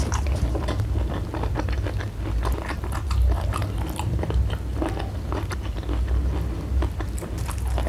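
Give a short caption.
Close-up chewing and crunching of crispy battered fried mushrooms with sambal: a string of sharp, irregular crunches with wet mouth sounds between them.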